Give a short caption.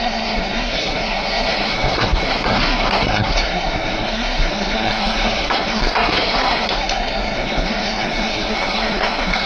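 Printer running: a steady motor whine with irregular clicks and rattles.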